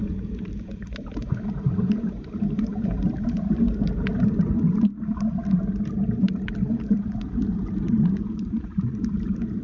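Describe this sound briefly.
Underwater sound through a snorkeling camera: a muffled, churning low rush of water with a scatter of faint clicks.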